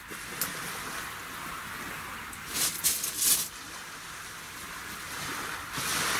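Steady hiss of surf and wind along the shore. It swells briefly about two and a half seconds in, and again for a longer stretch near the end.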